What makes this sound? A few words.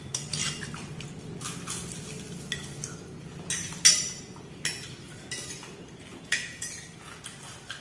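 cutlery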